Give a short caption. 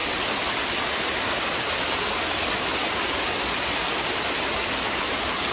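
Fountain jets splashing into a shallow basin: a steady rush of falling water.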